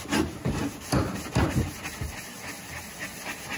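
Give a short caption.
Propane hand torch burning with a continuous hissing rush of flame as it is played over a steel exhaust header pipe to heat-colour it blue.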